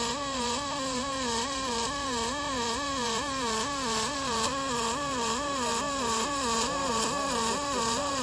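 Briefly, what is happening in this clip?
MIG welding arc on aluminium from a Migatronic Sigma Select 400 running 1.2 mm aluminium wire under pure argon.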